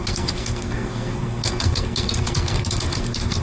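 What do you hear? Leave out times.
Typing on a computer keyboard: quick, irregular runs of key clicks with short pauses, over a steady low hum.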